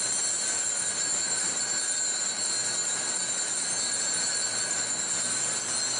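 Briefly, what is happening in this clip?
Consecration bell ringing continuously at the elevation of the host, several high ringing tones sustained at an even level.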